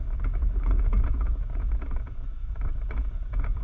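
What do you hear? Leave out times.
Low, steady rumble of wind and rolling noise on a shifter kart's onboard camera as the kart rolls slowly, with scattered light knocks and rattles from the chassis.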